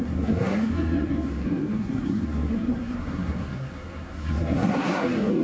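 An engine running steadily and revving twice, its pitch rising and falling about half a second in and again about four and a half seconds in.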